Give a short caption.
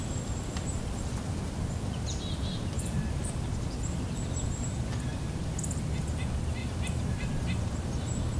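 White-tailed deer feeding at close range.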